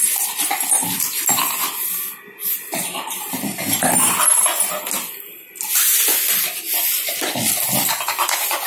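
Black Labrador panting in irregular spurts as it plays with a red plastic ball.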